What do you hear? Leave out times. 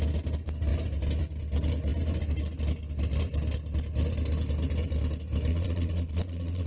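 1966 Chevrolet Chevelle drag car's engine.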